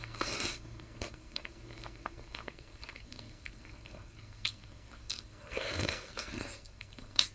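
Close-miked eating sounds of a person biting and chewing a chicken drumstick in peanut soup: many small wet mouth clicks and smacks, with a few longer noisy breaths or slurps, the longest about five and a half seconds in.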